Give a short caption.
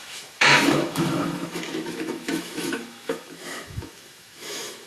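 Steel ammo can being cut and handled on a workbench: intermittent metallic knocks, taps and clanks with short quiet gaps.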